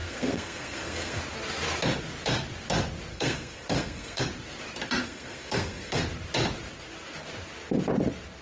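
A hammer striking metal parts of a vehicle's front suspension with about ten sharp blows, roughly two a second. Near the end comes a heavier double clunk.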